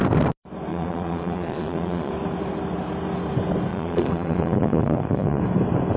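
Wind buffeting the microphone, cut off by a brief total dropout about half a second in. After it a steadier, quieter rushing noise follows, with a faint hum.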